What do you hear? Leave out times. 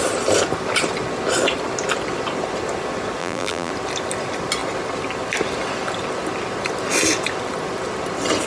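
A person chewing and slurping noodles.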